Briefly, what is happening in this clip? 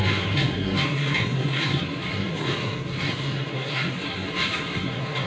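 A motor engine running steadily and slowly fading away.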